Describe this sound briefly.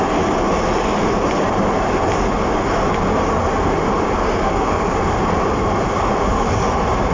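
Docklands Light Railway B07 stock train running, heard from inside the car: a steady rumble and rush of the wheels on the track.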